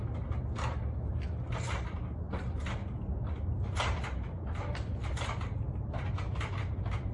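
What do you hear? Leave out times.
Aluminium extension ladder clanking and creaking under someone's feet as they climb it: a string of irregular knocks.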